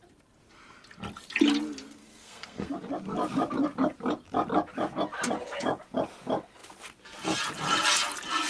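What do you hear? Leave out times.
A cow milked by hand into a metal pail.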